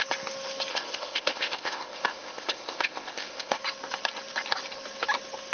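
Covered pot of seasoned chickpeas simmering on the stove: a steady hiss of steam with many small crackles and pops, over a faint steady hum.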